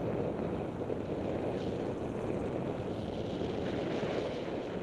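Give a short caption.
Wind rushing over the camera microphone and tyres rolling over a dirt trail as a mountain bike descends forest singletrack, a steady noise with a few faint clicks from the bike.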